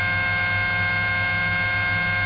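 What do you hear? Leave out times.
Steady electrical hum with several faint, steady whining tones on the patrol helicopter's intercom audio feed while no one is transmitting.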